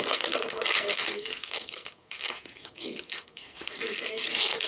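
Trading-card pack wrapper crinkling and tearing as it is torn open by hand, in short irregular rustles.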